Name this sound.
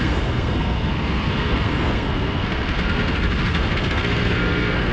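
scooter engine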